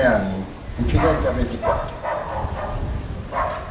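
A voice speaking in three short, indistinct bursts with pauses between them.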